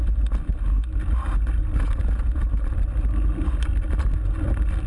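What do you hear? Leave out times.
Mountain bike descending a rough dirt singletrack.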